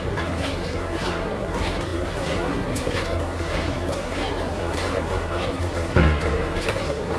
Centro Histórico, Málaga, Prowincja Malaga, Hiszpania - Squeak
A narrow, high walled street in Malaga. You can hear the locals and tourists passing by, their footsteps resonating. In the background the constant hum of air conditioners. Recorded with Zoom H2n.
Málaga, Málaga, Spain